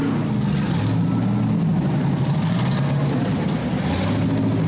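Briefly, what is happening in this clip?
Rock bouncer buggy's engine revving hard, its pitch rising and falling over and over with quick throttle changes as it climbs a steep dirt hill.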